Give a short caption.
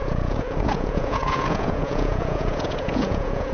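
Semi-automatic face-mask earloop welding machine running: a rapid, irregular mechanical clatter over a steady hum.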